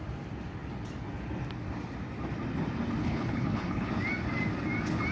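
Diesel locomotive rolling slowly toward and beneath the listener, its engine rumble growing louder over the last few seconds. A few short high-pitched chirps come near the end.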